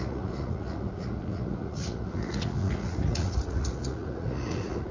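Spatula scraping and stirring prawns in hot mustard oil in a metal kadai: faint, uneven scrapes over a low steady hum.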